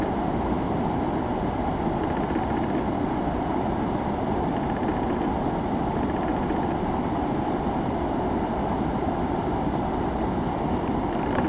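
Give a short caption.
Water pouring over a low river weir into foam below.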